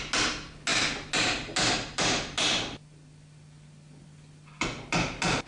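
Hammer driving a nail into a wooden frame: about eight quick strikes over three seconds, then a pause and three more knocks near the end.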